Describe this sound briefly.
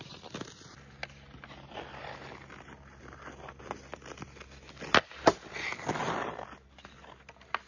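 Ice hockey being played on outdoor ice: skate blades scraping and carving.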